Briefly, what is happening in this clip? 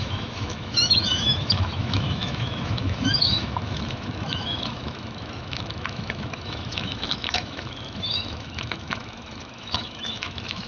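Bicycle rolling along an asphalt path: a steady rumble of tyres and wind with frequent sharp clicks and rattles from the bike over bumps.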